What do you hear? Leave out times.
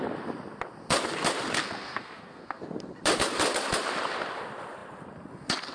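Aerial fireworks going off: a long run of sharp bangs at irregular intervals, sometimes several in quick succession, with a continuous hiss and crackle between them.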